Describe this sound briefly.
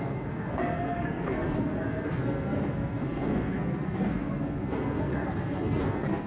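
A passenger express train's wheels running over rail joints and points.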